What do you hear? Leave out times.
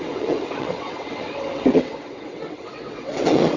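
Train running at about 80 km/h, heard from inside its cab: a steady rumble of wheels on rail.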